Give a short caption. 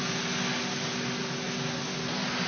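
Marine One helicopter's turbine engines running steadily on the ground: a loud, even noise with a steady low hum and a thin high whine.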